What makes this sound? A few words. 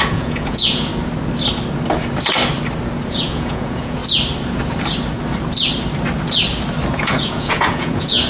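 bird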